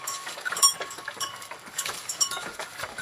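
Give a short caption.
A herd of goats feeding on fresh leaves in a slatted pen: leaves rustle and crackle among many small clicks and knocks, with goats bleating now and then.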